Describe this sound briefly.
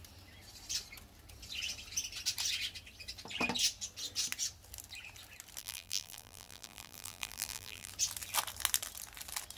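Plastic candy wrappers crinkling and rustling as they are handled, in irregular bursts.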